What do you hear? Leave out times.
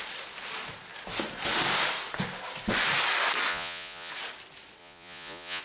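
Clear plastic bag around a newly unboxed pressure canner crinkling and rustling as it is lifted out of a cardboard box, in uneven bursts.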